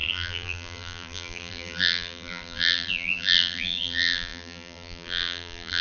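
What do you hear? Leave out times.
Birds chirping and singing in trees, short sliding whistled notes repeated in quick runs.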